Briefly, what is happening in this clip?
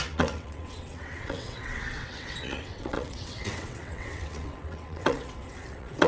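Close-up eating sounds: irregular wet smacks and clicks from chewing and from fingers mixing rice and chicken curry in a steel plate.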